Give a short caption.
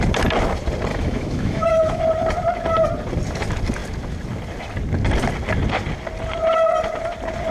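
Mountain bike descending a rocky trail.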